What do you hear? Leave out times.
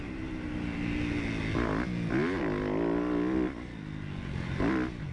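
Motocross bike engine revving as it is ridden around a dirt track, heard from an onboard camera: the pitch climbs and drops back again and again as the rider opens and rolls off the throttle.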